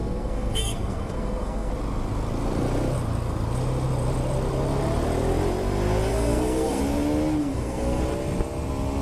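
Motorcycle engine accelerating: its pitch rises steadily for a couple of seconds, drops sharply at a gear change about seven and a half seconds in, then climbs again.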